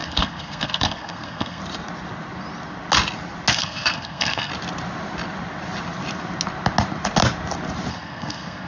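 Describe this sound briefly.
Plastic DVD keep case handled and turned over by hand: a series of sharp clicks and knocks.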